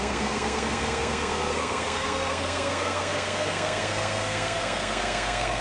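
Holden Colorado turbo-diesel engine pulling under load on a chassis dyno, its note rising slowly and steadily as the revs climb, over a loud rush of tyres and dyno rollers.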